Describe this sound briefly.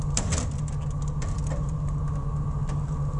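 A van engine idling with a steady low hum, with scattered clicks and knocks from its doors and latches being handled.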